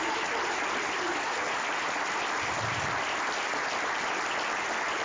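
An audience applauding, dense and steady.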